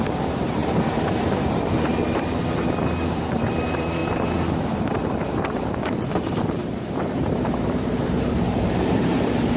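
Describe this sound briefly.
Go-kart engine running as the kart drives along, its pitch rising and falling, with wind rushing over the microphone.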